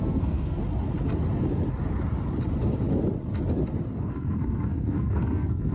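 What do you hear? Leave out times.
Wind and engine noise from a Suzuki Burgman 650 maxi-scooter riding at road speed, a loud steady rush.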